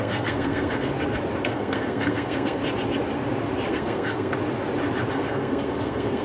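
Scratching: a couple of seconds of quick, dry scratchy strokes, then a shorter run about three seconds in, over a steady background hiss.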